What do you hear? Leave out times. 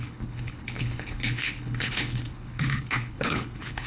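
A plastic mailer bag being cut open with scissors and handled: irregular crinkling and snipping clicks.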